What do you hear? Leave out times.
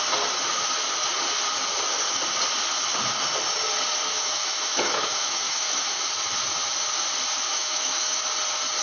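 Drum-type canister vacuum cleaner running steadily, a high motor whine over the rush of suction air, with a few faint knocks scattered through.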